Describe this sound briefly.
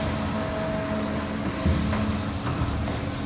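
Chalkboard duster rubbing and wiping across a chalkboard, with a few soft knocks along the way, over a faint steady hum.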